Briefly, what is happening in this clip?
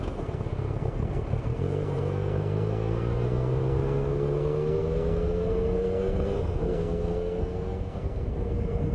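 Yamaha MT-09 Tracer's inline three-cylinder engine accelerating through the gears while riding.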